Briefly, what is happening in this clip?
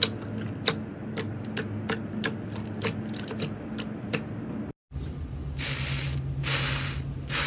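Glossy slime being poked and stretched, giving many sharp little clicks and pops.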